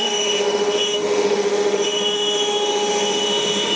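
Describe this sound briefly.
ShopBot CNC router's spindle running with a quarter-inch straight bit, routing a profile groove into a sheet: a steady, loud whine over the cutting noise.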